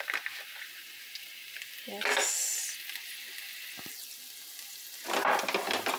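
Chopped garlic sizzling in hot oil in a frying pan, a steady high hiss. A short, louder burst of sound comes near the end.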